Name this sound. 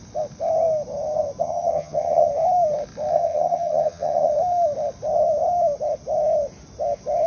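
dove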